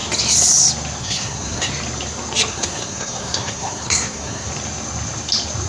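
Breadcrumb-coated chicken and cheese bread tikki deep-frying in hot oil: steady sizzling with scattered crackles and pops, and a louder burst of crackling near the start.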